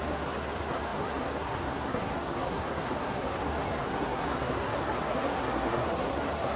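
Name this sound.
rain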